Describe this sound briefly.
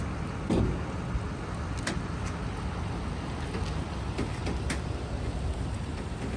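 Pickup truck running as it tows a travel trailer out of a campsite, a steady low rumble.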